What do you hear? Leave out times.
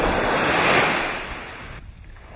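Sea waves washing in.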